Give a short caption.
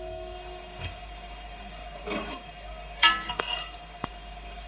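A slotted metal spoon clanking against a metal kadhai while stirring mathri frying in oil.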